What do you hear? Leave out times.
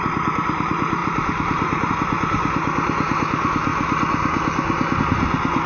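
Small single-cylinder diesel engine of a two-wheel walking tractor running steadily with a rapid, even chug while it pulls a harrow through wet paddy mud.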